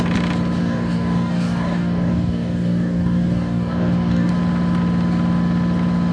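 A Bavaria 36 sailing yacht's inboard diesel engine running steadily while the boat motors along, a constant low drone.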